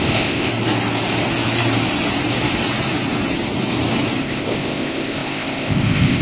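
Steady drone of running machinery with a low hum that shifts lower in pitch about one and a half seconds in.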